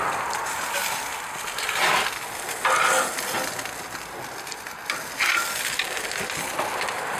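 Salmon steaks sizzling on a hot gas grill's grate, with a few short clacks and scrapes of metal tongs about two, three and five and a half seconds in as the pieces are laid down.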